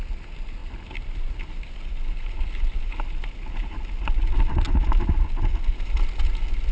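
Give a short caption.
Mountain bike rolling along a dirt and gravel road, heard from a handlebar-mounted camera: wind rumbling on the microphone, with the bike knocking and rattling over bumps.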